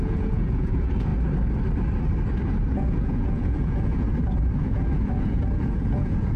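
Steady low rumble of a car driving at speed, heard from inside the cabin: engine and tyre noise on the road.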